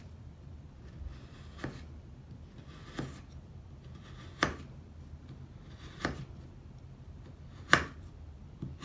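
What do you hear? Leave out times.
Steel knife cutting through a crumbly bubble bar and hitting a wooden cutting board.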